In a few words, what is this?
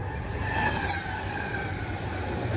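freight train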